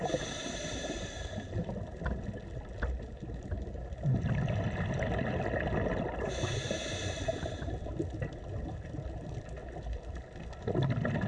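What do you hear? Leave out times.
Underwater sound of a scuba diver's regulator breathing.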